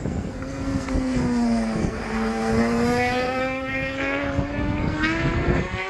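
Racing motorcycle engine at high revs, pulling away up the road with its note rising steadily as it accelerates through a gear. Wind buffets the microphone underneath.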